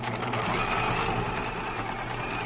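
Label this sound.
sewing machine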